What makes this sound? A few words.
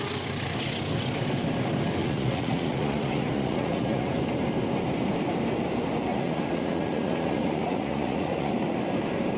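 train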